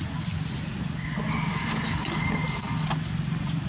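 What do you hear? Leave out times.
Steady high insect drone with a continuous low rumble underneath.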